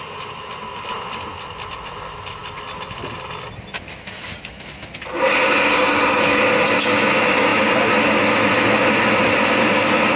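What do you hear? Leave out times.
A sharp knock.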